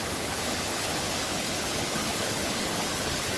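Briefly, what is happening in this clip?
Steady rush of a waterfall pouring into a rocky plunge pool, with the stream below running over the rocks.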